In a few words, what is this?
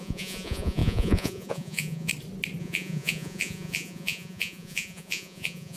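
rooster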